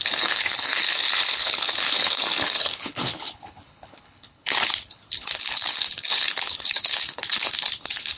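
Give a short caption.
Clear plastic wrapping crinkling as hands crumple and peel it off a small squishy fidget toy, in long stretches broken by two brief pauses.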